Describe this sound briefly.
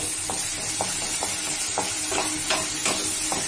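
Onion-tomato masala with turmeric and chilli powder sizzling in hot oil in a pan, being fried down (bhuna) while a wooden spatula stirs it, scraping and knocking against the pan at irregular intervals.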